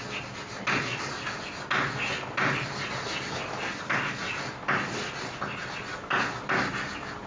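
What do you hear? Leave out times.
Writing on a lecture-room board.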